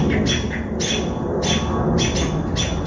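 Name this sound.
robin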